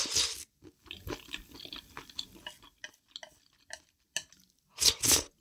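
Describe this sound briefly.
Close-miked mouth sounds of eating thick black bean noodle sauce from a wooden spoon: chewing and wet mouth clicks.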